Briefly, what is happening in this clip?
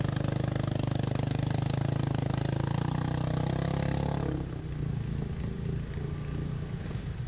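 ATV engine running at steady high revs as the quad pushes through deep mud water.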